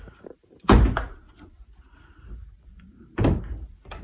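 Interior panel door being handled and pushed shut: a sharp thud about a second in, the loudest sound, and a second thud near the end.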